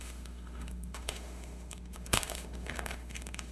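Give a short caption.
Plastic packaging crinkling and small metal fishing hardware being handled, with scattered light clicks.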